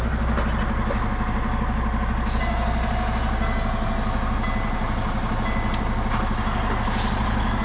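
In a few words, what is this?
truck engine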